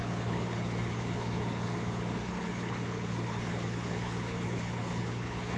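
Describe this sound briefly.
Diesel engine of a 2015 Bobcat S510 skid steer running at a steady speed while its hydraulic loader arms raise and lower the bucket. The hum holds even throughout, with a few brief dips.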